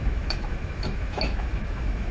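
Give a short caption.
Small irregular clicks and taps as bleeder-line fittings and tubing are handled and fitted onto a brake master cylinder held in a bench vise, over a steady background hum.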